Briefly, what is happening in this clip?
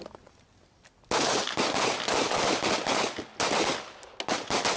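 A line of handguns firing together.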